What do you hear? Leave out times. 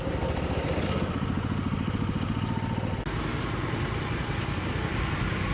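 Riding lawn mower engine running steadily, a loud, rough mechanical drone.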